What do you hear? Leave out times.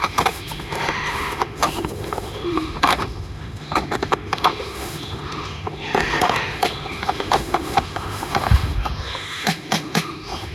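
Hard plastic toy parts clicking and tapping as wheels are pressed onto a plastic toy bus body: scattered sharp clicks.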